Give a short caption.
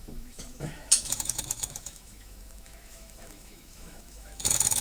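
Small toy Stirling engine running.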